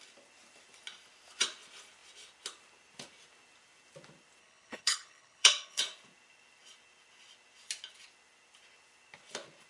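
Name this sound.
tire iron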